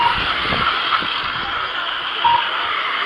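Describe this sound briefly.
Radio-controlled model cars running on a track, heard as a steady hiss, with three short beeps.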